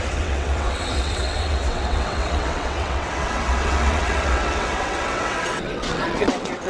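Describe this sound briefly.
A steady low rumble with indistinct voices in the background, in a large echoing indoor space.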